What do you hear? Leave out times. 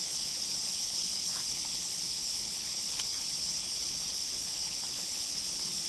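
Steady hiss of steam from a flameless cooker's heating pack reacting with water beneath the pot of ramen.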